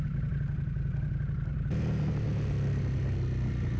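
Motorcycle engine running steadily at low street speed, heard from the rider's own bike, with wind and road noise. The noise gets suddenly louder and fuller about two seconds in.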